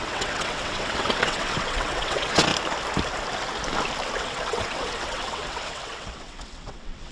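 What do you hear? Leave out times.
A steady rushing hiss.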